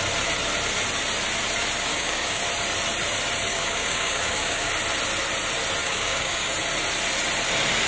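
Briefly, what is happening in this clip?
Band sawmill running, its motor and blade making a steady mechanical noise.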